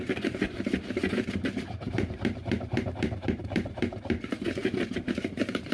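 Wire whisk beating thick pancake batter by hand in a plastic mixing bowl: quick, regular clicks of the wires against the bowl, several a second, with the wet slap of the batter.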